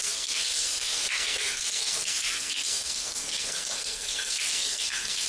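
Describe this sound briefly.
Shower running: a steady hiss of spraying water with uneven splattering.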